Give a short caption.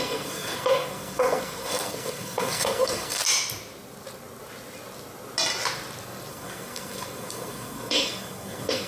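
Kitchen scissors snipping through dried pollack over a stainless-steel bowl and mesh strainer: a string of sharp clicks and clinks as the blades close and the pieces knock against the metal.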